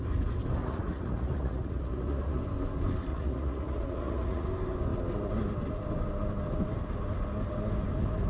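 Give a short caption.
Aprilia two-stroke moped engine running steadily at cruising speed on its stock, quieter exhaust, with heavy wind rush on the microphone.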